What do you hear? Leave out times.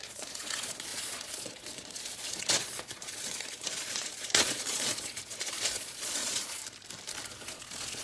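Crinkling and rustling of something crinkly being handled, with many sharp crackles.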